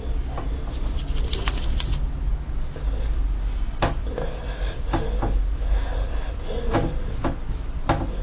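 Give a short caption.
Hands rubbing and scrunching wet hair, giving irregular soft rustles and small clicks over a steady low hum.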